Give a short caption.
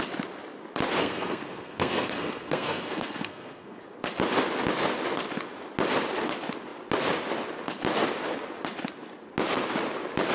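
Klasek Compound C2003SIG 200-shot, 30 mm (1.2") firework cake firing in rapid succession.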